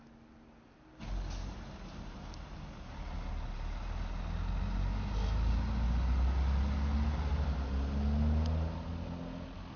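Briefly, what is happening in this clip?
A vehicle engine accelerating hard, its pitch climbing in repeated rising sweeps as it goes up through the gears, over steady city traffic noise.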